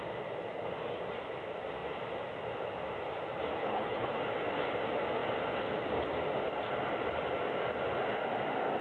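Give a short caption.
Keikyu New 1000 series electric train approaching and running into the station along the platform, its rolling noise growing steadily louder.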